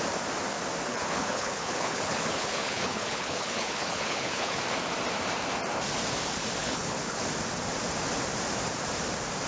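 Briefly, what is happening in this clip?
Whitewater of a fast river rushing through a narrow rock canyon and over rapids: a steady, dense rushing noise.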